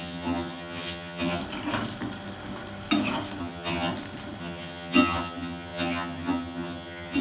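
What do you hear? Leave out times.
Metal spatula scraping and tapping against a wok as lentil dumplings (bori) fry in a little oil, over a light sizzle.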